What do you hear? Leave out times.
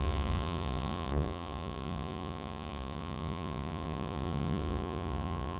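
Steady background hum of the workshop.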